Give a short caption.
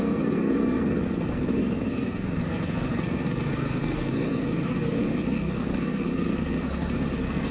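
Dirt bike engine running steadily while riding along a trail.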